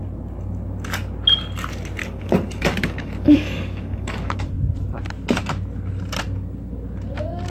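Irregular clicks, taps and knocks of objects being handled close to the microphone, with a few louder sharp knocks in the middle and a brief faint voice-like sound near the end.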